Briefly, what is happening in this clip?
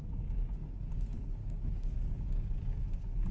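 Car driving slowly, a steady low rumble of engine and tyres heard from inside the car.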